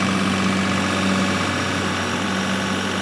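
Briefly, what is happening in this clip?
Steady mechanical hum of slab-lifting machinery running: a low, even drone with one constant tone.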